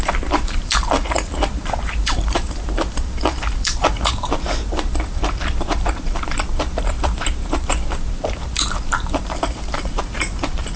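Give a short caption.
Close-miked eating sounds of malatang: wet chewing and biting of noodles and tofu skin, with many irregular smacking clicks.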